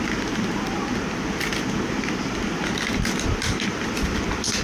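A clear plastic pouch crinkling and rustling in someone's hands, with scattered sharp crackles and clicks that bunch up in a few handling bursts.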